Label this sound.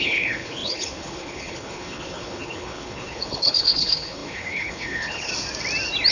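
birds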